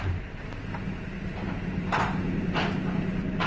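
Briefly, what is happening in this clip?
Multimeter test probe tips tapping and scraping on a printed circuit board, a handful of light clicks.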